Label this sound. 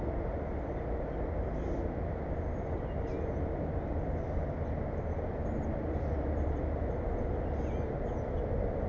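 bird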